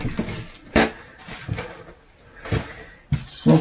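Plastic bags being handled at a kitchen counter: one sharp click about a second in, then a few short, faint rustles.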